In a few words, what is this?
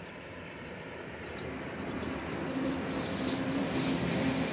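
freight train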